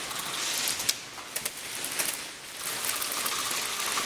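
Airsoft gunfire: a dense, continuous rattle of rapid clicks, with a sharp crack about a second in.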